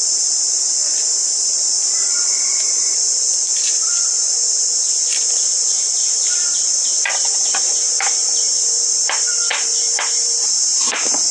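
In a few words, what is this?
insects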